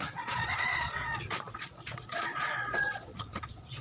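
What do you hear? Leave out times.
Chickens calling.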